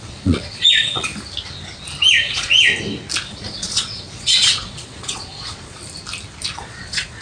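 Three short, high bird chirps, each dropping quickly in pitch, about a half, two and two and a half seconds in. Under them are soft lip-smacks and chewing clicks from eating rice by hand.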